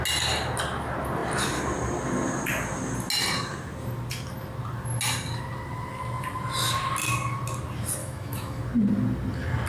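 Metal spoon clinking and scraping against a ceramic bowl while eating, in irregular light taps, the sharpest about three seconds in.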